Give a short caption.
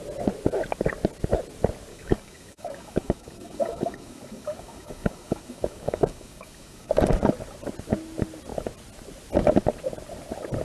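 Muffled underwater sound picked up through an action camera's waterproof housing: scattered crackles, taps and gurgling of water against the case.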